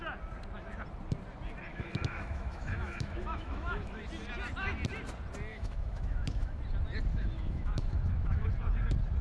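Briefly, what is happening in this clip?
Footballs being kicked during a passing drill: sharp, irregular thuds of boots striking the ball, over a steady low rumble, with players' voices calling in the distance.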